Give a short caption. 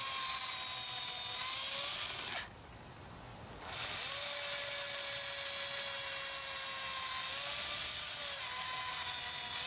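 Electric hand drill boring holes into the old wooden handle wedged in a sledgehammer head's eye, to drill it out. It runs in several bursts: three long runs and two short ones. Its whine sags and wobbles in pitch as the bit loads up in the wood.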